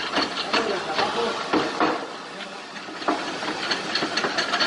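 Metal hand tools clinking and knocking against exhaust hardware: irregular sharp clanks and clicks, the loudest about two seconds in.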